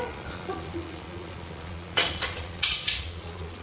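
A steel spoon clanking and scraping against a steel kadhai and bowl, about four sharp metallic knocks in quick succession past the middle, as ground tomato is tipped into the frying masala, with a low frying sizzle underneath.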